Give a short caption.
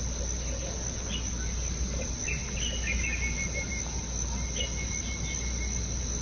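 Steady high-pitched insect drone with short, high bird chirps and brief whistles coming and going.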